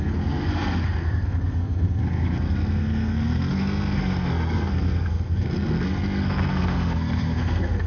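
A quad bike (ATV) engine revving up and dropping back about four times as the machine spins circles in mud, over a steady low drone.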